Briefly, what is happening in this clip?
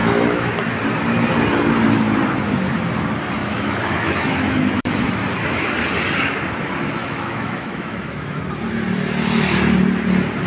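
Busy road traffic passing close by: motorcycle and other vehicle engines.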